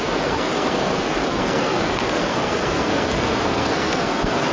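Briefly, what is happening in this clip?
Steady rushing of a flowing creek mixed with falling rain, even and unbroken.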